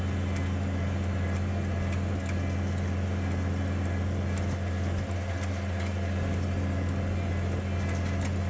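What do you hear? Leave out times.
Farmall 656 tractor engine running steadily at a constant speed, a loud, even drone with no change in pitch.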